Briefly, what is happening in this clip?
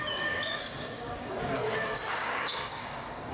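Basketball game in a large gym: the ball bouncing on the hardwood floor as it is dribbled, with players and spectators calling out throughout, echoing in the hall.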